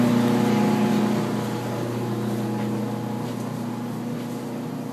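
A steady machine hum at one fixed low pitch, with no other sounds over it, slowly growing fainter.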